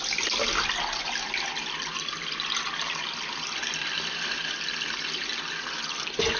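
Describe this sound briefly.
Kitchen tap running into a water-filled bowl in a stainless steel sink, splashing over hog sausage casings as the salt is rinsed out of them.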